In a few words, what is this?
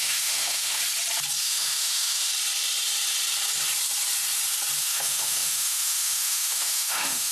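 frying pan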